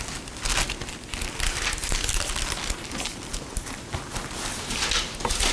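Thin Bible pages rustling as they are turned, in a few separate short crinkles.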